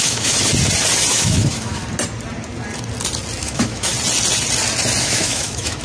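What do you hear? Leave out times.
Packaging and small parts being handled: rustling and crinkling that comes and goes.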